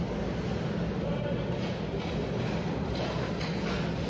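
Ice hockey play: skate blades scraping and carving the ice in several short strokes, with sticks on the puck, over a steady low rumble in the rink.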